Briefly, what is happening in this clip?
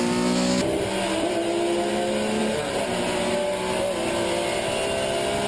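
Porsche 911 RSR race car's air-cooled flat-six, heard from inside the cockpit at racing speed, its pitch climbing as it accelerates and dropping back for corners several times.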